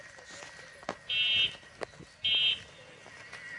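Bell of a pedal cycle rickshaw rung in two short, rattling bursts about a second apart, with a few sharp clicks in between.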